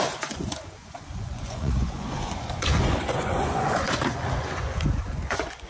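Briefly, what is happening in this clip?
Skateboard wheels rolling on concrete with a low rumble, broken by a string of sharp clacks and knocks of the board hitting the ground, scattered irregularly through the stretch.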